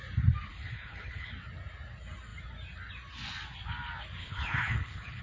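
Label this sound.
bird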